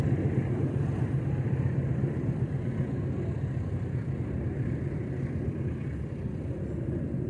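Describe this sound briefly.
Cirebon Ekspres passenger train rolling past a station platform: a steady rumble of the carriages going by.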